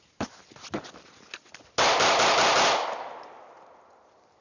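Several hand strikes landing on a padded striking bag, then a rapid string of handgun shots lasting about a second, loud enough to clip, with the echo dying away over the next second and a half.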